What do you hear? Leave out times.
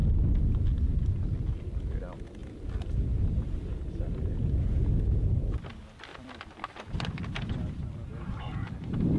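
Wind buffeting the microphone in low, rumbling gusts.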